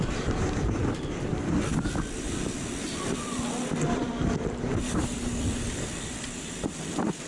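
Wind noise buffeting a handlebar-mounted action camera on a moving mountain bike, with the bike rattling and knocking over rough concrete. A steady low hum joins for a couple of seconds midway.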